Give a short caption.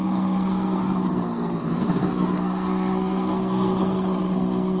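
Electric motor of a home-built solar-powered lawn mower running with a steady hum, its pitch dipping briefly a few times.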